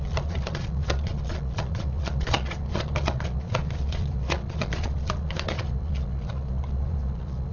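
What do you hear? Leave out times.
A tarot deck being handled and shuffled by hand.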